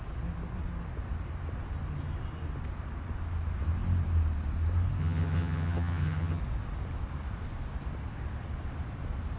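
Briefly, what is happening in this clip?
City street traffic: vehicles running past in a continuous low rumble.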